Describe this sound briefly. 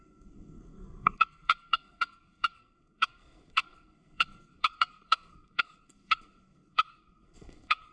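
Turkey yelping: four runs of sharp, evenly spaced notes.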